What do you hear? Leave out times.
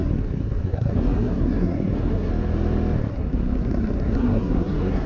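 Motorcycle engine running while riding.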